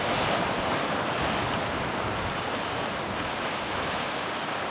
Cape D’Aguilar, Cape D’Aguilar Rd, Shek O, Hong Kong - Cape D’Aguilar
Cape D'Aguilar is a cape on southeastern Hong Kong Island. It is named after Major-General George Charles D'Aguilar. You can listen to the seashores hitting the rocks at the cape.
鶴咀是香港島東南端的一個海角，其命名取自曾任駐港英軍總司令和香港第一任副總督的德己立爵士（Sir George Charles D'Aguilar）。你可以聽到海浪持續拍打岩石的聲音。
#Waves, #Seashores, #Ocean, #Sea, #Water